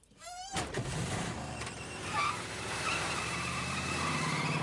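A car door shuts, then an old sedan's engine starts and revs as the car pulls away, the engine note swelling and then fading.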